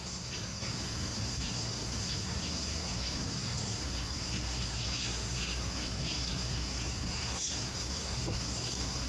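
Steady, high-pitched chorus of insects, with faint scattered ticks. A single short, sharp click about seven seconds in.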